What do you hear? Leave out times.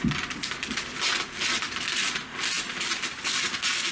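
Scissors cutting through wrapping paper.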